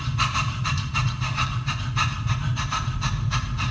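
Vocal percussion: a beatboxer making short breathy hi-hat and snare-like strokes with the mouth in a steady beat, about four to five a second, over a low steady hum, setting the groove for an a cappella arrangement.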